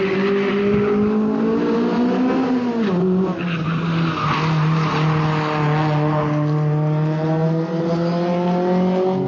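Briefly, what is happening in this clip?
Honda Civic's engine worked hard around a tight autocross course, its pitch climbing under throttle and dropping back at lifts and gear changes, over and over. Tyres squeal in several of the turns.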